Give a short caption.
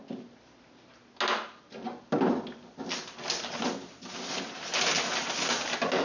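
Enamel tray being wiped out by hand with a crumpled towel: a few separate knocks.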